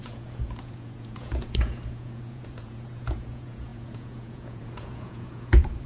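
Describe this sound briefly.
Computer keyboard keys and mouse buttons clicking as numbers are entered and points dragged: scattered single clicks.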